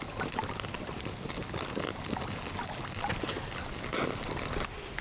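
Skewered kokanee salmon sizzling over open coals and flames, the fat in the skin and meat spitting and crackling in many small pops. A brief louder rush of noise about four seconds in.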